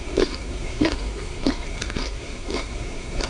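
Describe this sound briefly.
A person chewing a mouthful of dry, uncooked basmati rice grains, the hard grains crunching between the teeth.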